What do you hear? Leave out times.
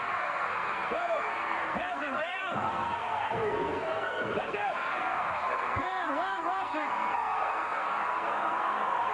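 Arena crowd cheering and screaming at a wrestling match, a steady roar of many voices.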